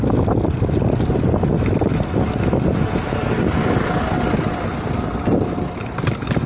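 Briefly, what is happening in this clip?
Wind buffeting the microphone of a camera on a moving bicycle, with frequent knocks and rattles as the bike rolls over the paved path, over road traffic alongside.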